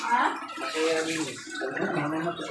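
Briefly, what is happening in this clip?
Water sloshing and splashing as laundry is washed, with people talking in the background.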